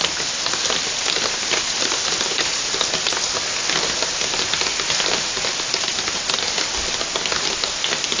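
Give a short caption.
Steady rain falling.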